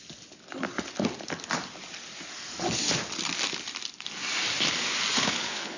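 Large, flat cardboard furniture carton being stood on edge and tipped over by hand: cardboard scraping and rubbing, with crinkling of its tape and wrapping. The scraping is loudest about halfway through and again for a second or so near the end.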